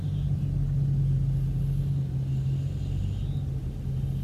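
Steady low hum of a Honda car idling, heard from inside the cabin.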